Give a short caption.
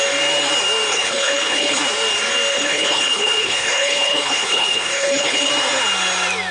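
Upright vacuum cleaner running with a steady high whine over a mattress top, its lower sound swelling and easing in a regular rhythm as it is pushed back and forth.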